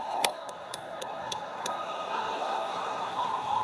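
An auditorium audience cheering and applauding, growing gradually louder, with a few sharp claps standing out and steady held tones underneath.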